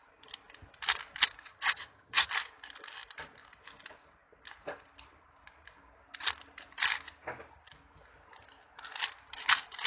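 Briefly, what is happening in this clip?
A 4x4 Rubik's cube being turned by hand: quick flurries of plastic clicks from its layers, three bursts with short pauses between.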